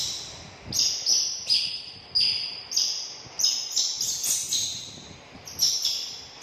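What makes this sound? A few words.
monkey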